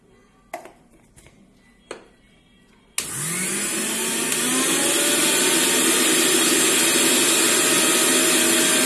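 A Philips mixer grinder's motor switches on about a third of the way in, its whine rising as it spins up, then runs steadily, blending semolina batter in the steel jar. A couple of light knocks come before it starts.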